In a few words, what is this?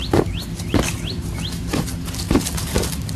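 beach ball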